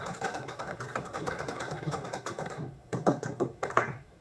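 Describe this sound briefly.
Wire whisk beating beer in a stainless steel bowl for a batter.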